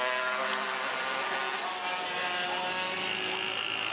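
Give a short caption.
Racing kart engines running on the circuit, their pitch repeatedly rising and falling as the karts accelerate and ease off through the corners.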